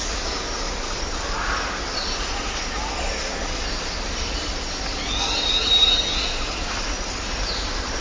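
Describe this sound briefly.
Cowbells on grazing cows clanking and ringing now and then.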